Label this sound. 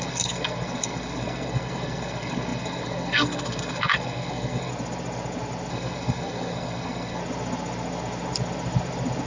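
beads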